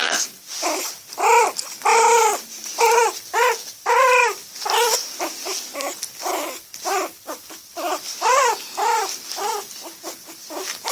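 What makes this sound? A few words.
puppy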